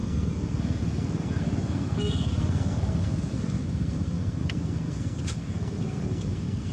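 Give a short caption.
Steady outdoor background rumble, typical of nearby road traffic, with indistinct voices.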